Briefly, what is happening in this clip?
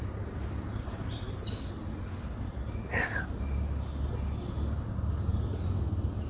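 Outdoor ambience: a steady high-pitched insect drone, with a few short bird calls.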